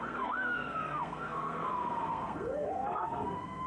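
Emergency vehicle siren: a few quick up-and-down sweeps, then a long falling wail, then a slow rise starting about two-thirds in that levels off into a steady held tone.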